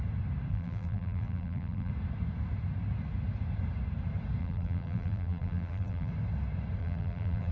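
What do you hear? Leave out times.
Wind buffeting the microphone: a loud, steady low rumble with no clear pitch.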